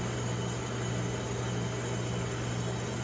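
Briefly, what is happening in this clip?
Refrigeration compressor of a rolled-ice-cream machine's cold plate running with a steady low hum.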